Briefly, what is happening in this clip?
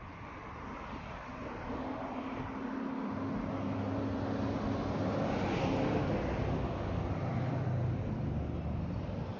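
Road traffic on a multi-lane highway.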